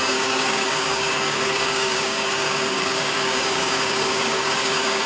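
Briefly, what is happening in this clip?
Countertop electric blender running on a load of leaves and water, pulping them into green juice.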